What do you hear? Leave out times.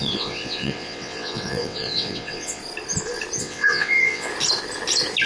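Songbirds singing together: many short, sharp down-slurred chirps, with a few rapid trills of quickly repeated notes.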